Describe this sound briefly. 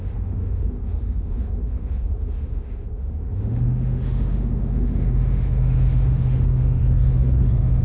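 Car cabin rumble from engine and tyres while driving slowly over a rough dirt road.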